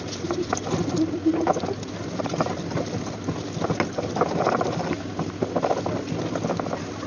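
Stone roller of a sil batta grinding wet chutney on a flat stone slab. It makes a continuous rolling, crushing scrape, with frequent small irregular knocks of stone on stone.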